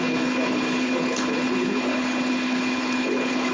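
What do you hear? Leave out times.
Steady electrical hum and room hiss while trading cards are handled quietly.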